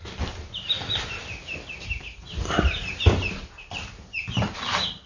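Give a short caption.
Half-grown chicks peeping over and over, short high calls in quick runs, with a few knocks mixed in.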